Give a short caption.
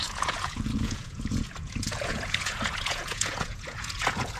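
Bare hands squelching and splashing through shallow mud and water, feeling for fish: a steady run of small wet splats, slops and trickles.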